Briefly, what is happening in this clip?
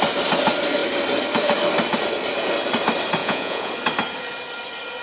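Passenger train carriages rolling past, their wheels clicking over the rail joints in a clickety-clack rhythm.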